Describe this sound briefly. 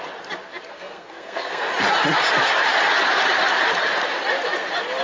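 Audience laughing. The laughter dies down.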